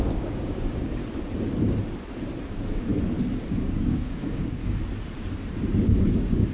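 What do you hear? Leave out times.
Rain falling during a thunderstorm, with thunder rumbling on and off.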